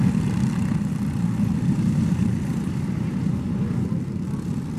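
A pack of racing go-karts with their engines running at speed, a dense buzzing drone that gradually fades as the karts pull away.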